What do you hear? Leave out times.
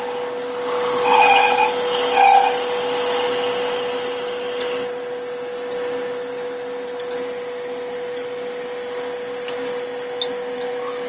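Wood lathe running with a steady hum while a skew chisel takes light cuts on a thin spinning spindle.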